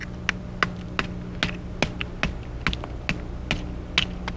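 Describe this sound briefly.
A hand-held stone knocking repeatedly on oyster shells.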